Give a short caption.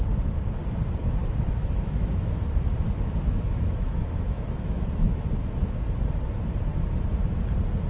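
Wind noise from the airflow of a tandem paraglider flight buffeting an action camera's microphone: a steady low rumble.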